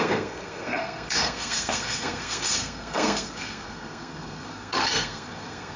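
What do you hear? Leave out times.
Frying pan and spatula clattering on a gas hob: a series of sharp metal knocks and scrapes as the pan is worked, lifted off the burner and set back down.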